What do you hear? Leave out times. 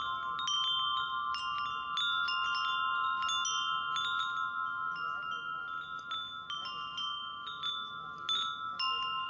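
Wind chimes ringing, many clear, long-sustained tones struck at irregular moments, starting abruptly at the outset.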